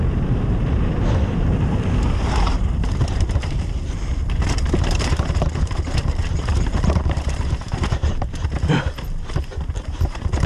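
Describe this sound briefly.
Mountain bike descending a gravel and rock trail, heard from a helmet-mounted camera: heavy wind buffeting on the microphone over the rumble of tyres on stones. Occasional sharp knocks and rattles come from the bike hitting rocks.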